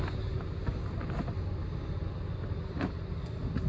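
Steady low background rumble, with a faint click about three seconds in.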